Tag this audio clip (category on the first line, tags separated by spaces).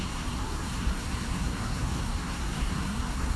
Soundscapes > Nature
phenological-recording meadow alice-holt-forest natural-soundscape nature soundscape raspberry-pi field-recording